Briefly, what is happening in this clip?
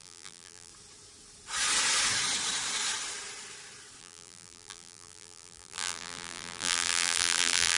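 Boom-mounted drill rig driving a hollow soil-nail bar into a slope, heard as a steady loud hiss.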